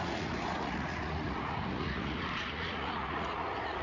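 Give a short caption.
F-16 fighter jet taking off with afterburner lit.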